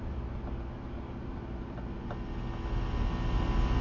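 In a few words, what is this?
engine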